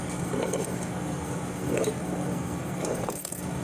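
A few light metallic clinks as a steel snap ring is worked into a 4L60E transmission case, over a steady low hum.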